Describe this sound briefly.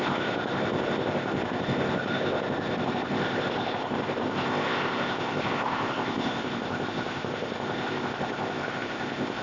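MH-47G Chinook helicopter's twin turboshaft engines and tandem rotors running on the ground: a steady, loud rotor and engine rush with a constant high turbine whine over it.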